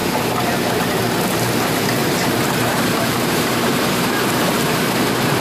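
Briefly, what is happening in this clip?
Steady rain falling with wind blowing through trees, a few drops tapping close by.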